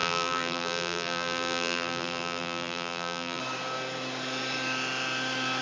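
Leaf blower engine running steadily: a constant engine note over a rush of air.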